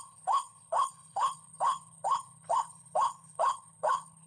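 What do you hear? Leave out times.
White-breasted waterhen's monotonous call.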